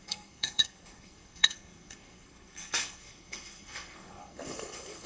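Stainless steel chopsticks and spoon clinking against ceramic side-dish bowls: a few sharp, ringing clinks, the loudest about one and a half seconds in. Softer eating noises follow as food goes to the mouth.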